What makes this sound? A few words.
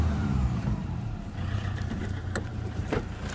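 diesel engine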